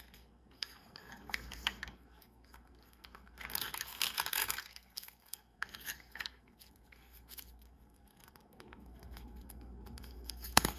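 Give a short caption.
Paper and plastic toy packaging being torn and unwrapped by hand.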